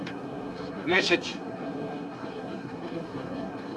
Neum, Bosnia and Herzegovina - Checkpoint
September 1996, Bosnia.
In a bus. A customs officer made a control on passports and he's giving back every document to each person.